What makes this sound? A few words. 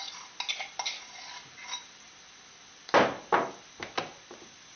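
frying pan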